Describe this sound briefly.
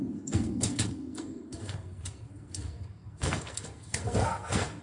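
Hands working at parts under the base of a discarded dishwasher: rustling and scraping.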